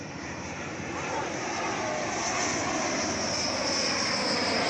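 Dassault Rafale fighter jet on low landing approach, its twin M88 turbofans' jet noise growing steadily louder as it comes in, with a high whine that slowly falls in pitch.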